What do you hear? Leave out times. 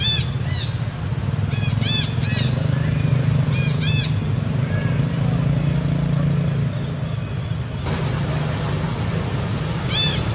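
Baby monkey giving short, high-pitched squeaking cries again and again.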